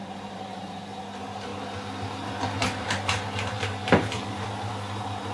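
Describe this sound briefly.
Model train running on the layout: a steady electric motor hum with wheels clicking over the rail joints, the clicks coming in quick runs with a few sharper ones.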